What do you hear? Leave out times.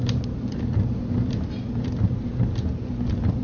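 Sparse, irregular light clicks over a steady low hum.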